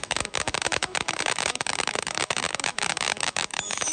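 Ground firework fountains spraying sparks with dense, rapid, irregular crackling pops. Near the end a thin whistle comes in, falling slowly in pitch.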